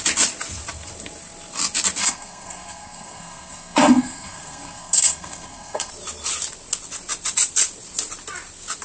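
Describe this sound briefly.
Kitchen knife cutting through a raw green plantain and knocking on a wooden chopping board, a few sharp knocks.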